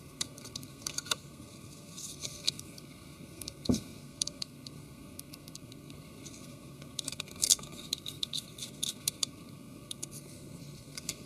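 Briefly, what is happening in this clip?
Small Phillips screwdriver clicking, tapping and scraping on tiny screws as they are picked up and driven into a tablet's mainboard and metal frame. The sound is light, scattered ticks that come in short clusters.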